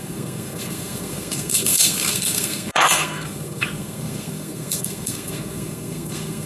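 Handling noises from shaping dough pastries and setting them on metal baking trays: a few brief scrapes and taps, the loudest about two and three seconds in, over a steady low hum.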